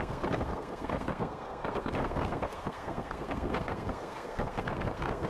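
Wind buffeting the microphone at an open train window, over the running noise of the moving train.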